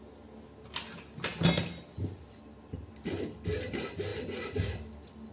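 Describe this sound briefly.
A flat metal bar scraping and rubbing against a pressure washer motor's finned stator housing in a run of short strokes.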